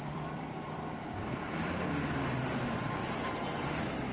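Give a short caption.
Diesel engine of a Mitsubishi Fuso ten-wheel dump truck running under load, its pitch rising and falling repeatedly as it revs, with a few short air hisses.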